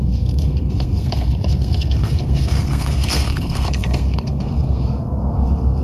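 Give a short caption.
Light rustling and small clicks of a new paper oil-filter cartridge being handled and fitted into its canister housing.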